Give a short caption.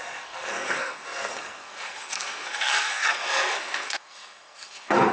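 Pencil scratching short strokes across the wooden chair arm, faint and repeated.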